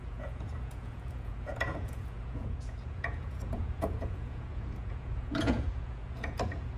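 Flat-blade screwdriver prying at the steel end cap of a Land Rover Series III drive flange held in a vise: scattered small metal clicks and scrapes, with a sharper knock a little before the end.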